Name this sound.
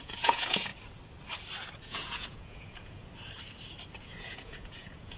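plastic packaging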